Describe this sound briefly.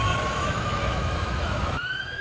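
Emergency vehicle siren wailing amid street noise.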